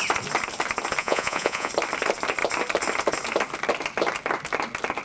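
A small group of people applauding, a dense patter of hand claps that dies away near the end, with a short high rising-and-falling cry at the very start.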